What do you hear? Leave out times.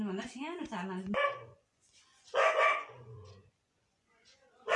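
A dog barking.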